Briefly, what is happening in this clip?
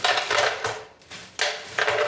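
Frozen zucchini slices shaken out of a plastic freezer bag into a blender pitcher: the bag crinkles and the frozen pieces clatter into the pitcher in irregular bursts.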